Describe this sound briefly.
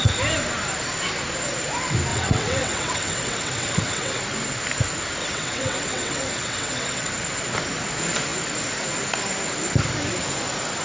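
Steady high-pitched insect chirring held throughout, over open-air ambience with faint distant voices.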